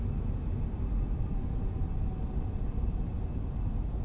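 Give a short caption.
Steady low rumble of air and engines on an Airbus A380 flight deck during approach.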